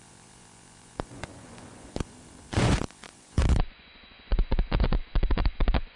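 Several loud, sharp-edged bursts of static hiss and crackle, with a few clicks, over the faint steady hum of the RC plane's motor, which fades out about three and a half seconds in.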